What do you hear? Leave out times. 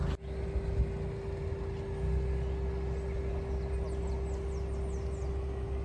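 Steady outdoor background noise.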